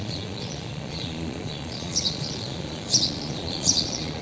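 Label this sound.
bird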